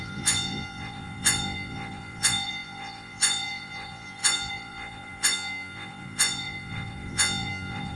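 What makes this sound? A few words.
crossing bell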